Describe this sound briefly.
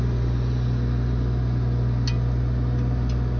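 Diesel engine of a compact earthmoving machine running steadily at constant revs.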